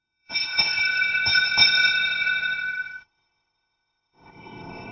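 A bell struck four times in two quick pairs, its ringing cut off about three seconds in. Near the end, a rushing noise like surf fades in.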